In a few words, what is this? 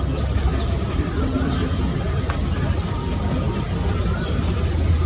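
insects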